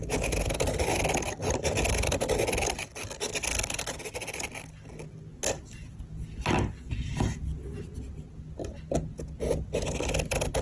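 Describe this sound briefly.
Felt-tip marker tips scratching over paper as they trace along the edges of a plastic Spirograph-style stencil, in long stretches of strokes broken by pauses, with a few sharp clicks in between.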